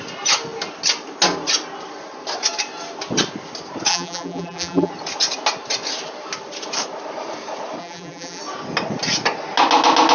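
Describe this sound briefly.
Steel mason's trowel scraping and clinking as wet cement mortar is worked on a spare tile and spread, with scattered light taps as ceramic wall tiles are set.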